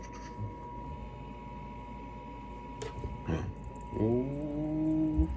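A cat pawing and scratching at a carpeted stair: two short scratches a little past the middle, over a steady high hum. A person's drawn-out low hum follows near the end.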